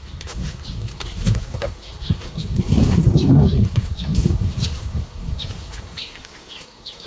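A cow lowing: one low moo swelling and fading between about two and a half and four seconds in, with scattered soft clicks and rustling around it.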